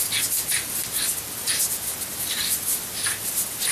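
Irregular scratching and rubbing of hands on the metal workpiece in a stopped lathe chuck, as chips are cleaned out of a freshly cut internal thread.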